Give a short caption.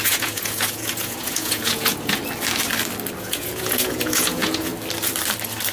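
Bubble wrap and plastic packaging crinkling and rustling as it is pulled off a small boxed ratcheting screwdriver by hand, in irregular crackles.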